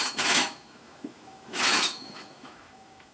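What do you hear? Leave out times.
A curtain pulled open along its rail, in two pulls.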